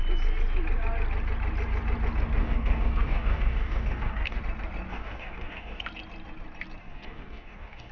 Lijnbaan, Den Haag - hydrophone rec from the bridge
Mic/Recorder: Aquarian H2A / Fostex FR-2LE
trams rumbling - a tour boat passing by